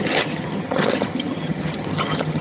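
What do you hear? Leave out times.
A knife cutting salad vegetables on a board.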